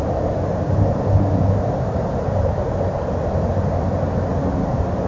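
Steady low rumbling background noise, with no distinct animal calls or footsteps standing out.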